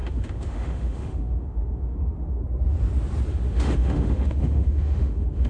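Steady low rumble of a car heard from inside the cabin, with rustling and a brief knock from the phone being handled around the middle.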